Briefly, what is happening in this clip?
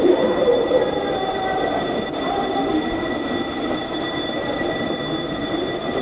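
Indistinct background voices and chatter.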